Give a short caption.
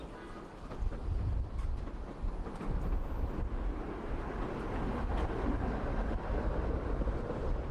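Tram in motion.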